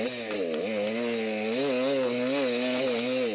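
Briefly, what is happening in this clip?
Enduro dirt bike engine revving hard, its pitch wavering up and down quickly as the throttle is worked over rough forest ground.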